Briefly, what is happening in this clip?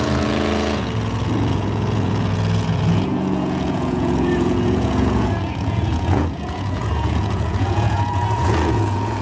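Monster truck engines revving hard as two trucks race around a dirt track, the pitch climbing and dropping with the throttle.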